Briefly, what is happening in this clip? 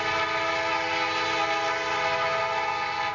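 Diesel locomotive air horn on a Norfolk Southern freight train, sounding a multi-note chord. It gives several long blasts.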